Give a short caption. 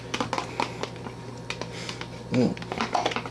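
Thin plastic tub squeezed and tapped upside down to work thick strawberry glaze out: a run of irregular plastic clicks and crinkles.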